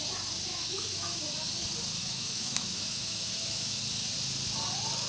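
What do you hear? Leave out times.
Outdoor background.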